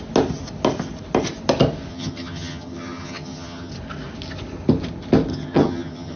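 Paper crafting at a desk: a series of sharp clicks and taps as paper scraps are pressed down with a small plastic scraper and the scraper and a glue stick are handled on a cutting mat. There is a cluster of taps at first, a quieter stretch of faint paper handling, then more taps from about four and a half seconds in.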